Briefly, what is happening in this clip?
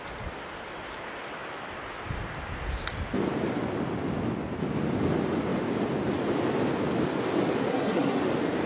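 Wind buffeting the microphone: a rushing noise that rises and falls, shifting abruptly in level a few times, with scattered faint clicks.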